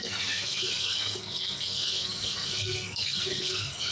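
Spice masala frying in oil in a steel kadai, sizzling with a steady hiss while a metal spatula stirs and scrapes it around the pan.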